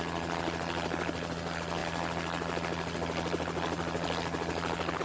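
Steady drone of a helicopter's engine and rotor, an even low hum that holds through, with a busy hiss of noise over it.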